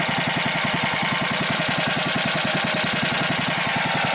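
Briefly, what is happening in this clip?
Freshly reassembled Lifan 20 hp single-cylinder OHV petrol engine running steadily at a constant speed, with fast, even firing pulses.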